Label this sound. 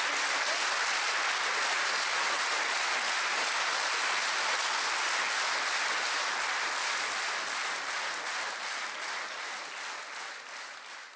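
audience applause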